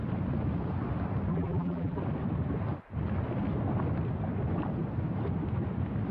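A deep, steady rumbling noise that cuts out for a split second about halfway through, with a few faint ticks over it.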